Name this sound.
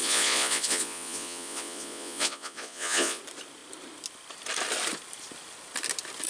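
frying bacon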